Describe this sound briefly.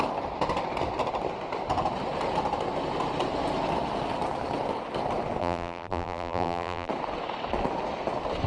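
Heavy small-arms fire in urban combat.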